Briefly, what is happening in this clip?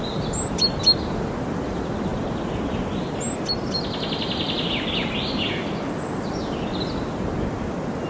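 Outdoor ambience: a steady low hiss of background noise.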